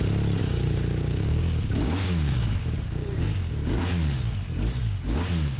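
BMW R1250GS's 1,254 cc boxer twin firing up on the push-button starter and catching at once, idling for a couple of seconds, then revved in quick blips about once a second, the pitch rising and falling with each.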